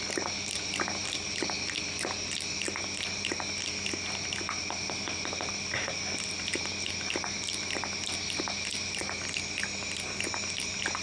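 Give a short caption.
Close-miked ASMR mouth sounds.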